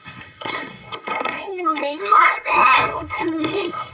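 Children's high-pitched voices talking and calling out while they play, loudest about two and a half to three seconds in.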